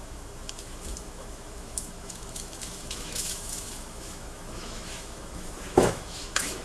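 Kitchen handling sounds: salt shaken from a cardboard canister with a faint, scattered hiss, then a knock about five and a half seconds in and several sharp taps and clicks near the end as things are handled and set down.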